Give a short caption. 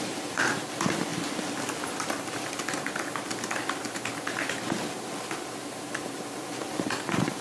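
Irregular light clicks and taps with faint scratching, the small sounds of someone working quietly at a desk, over a faint steady room hum.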